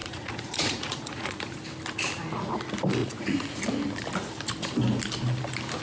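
Seafood shells crackling and clicking as they are peeled by hand, with chewing close to the microphone. A sharp knock about five seconds in is the loudest sound, with a faint steady hum underneath.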